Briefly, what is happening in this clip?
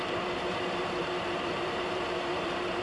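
Metal lathe running steadily under power, its geared head giving a steady whine of several tones as a carbide insert tool turns a steel shaft.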